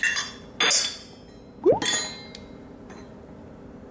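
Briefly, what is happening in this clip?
Metal measuring spoons clinking and knocking against a stainless steel mixing bowl in a quick run of strikes.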